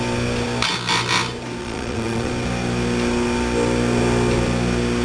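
Oregon heavy-duty bench chain grinder running steadily with a humming motor, its wheel touching a chainsaw cutter tooth in a short burst of grinding about a second in while sharpening the chain.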